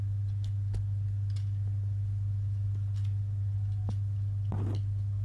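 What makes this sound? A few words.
tape measure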